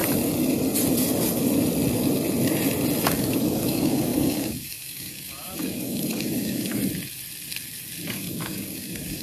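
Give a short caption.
Food sizzling in a pan on a portable gas camping stove, over the steady rush of the burner, with scattered small clicks and crackles.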